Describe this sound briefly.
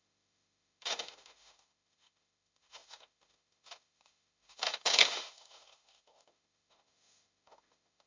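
Thin sheets of surface ice on water being broken and handled by hand.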